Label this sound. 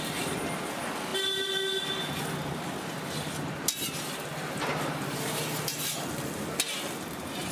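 street traffic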